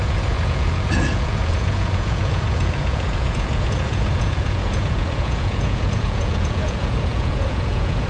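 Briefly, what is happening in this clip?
Antique tractor engines running: a steady low rumble.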